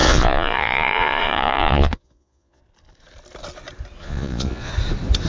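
BMX bike rolling fast on skatepark concrete, the tyres rumbling, with a hard clatter about two seconds in before the sound cuts off. After about a second of silence, quieter rolling with light clicks returns.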